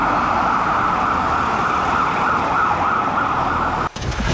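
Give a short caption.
Fire engine siren on a turning-out emergency vehicle, heard over traffic noise.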